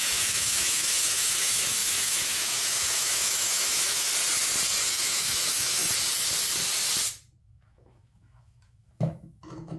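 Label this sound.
spray gun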